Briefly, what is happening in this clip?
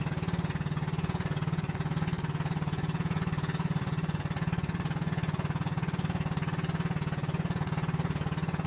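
Boat engine running steadily under way, a constant low drone with a fast, even pulse.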